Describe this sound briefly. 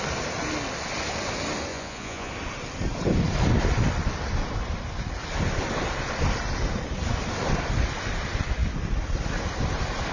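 Small sea waves washing up onto a sandy beach.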